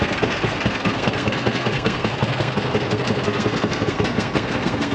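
Lanz Bulldog tractor's single-cylinder hot-bulb two-stroke engine running with a steady, rapid, even beat as the tractor moves off.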